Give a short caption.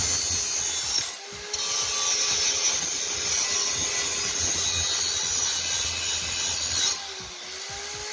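Angle grinder cutting into a steel tube clamped in a bench vise.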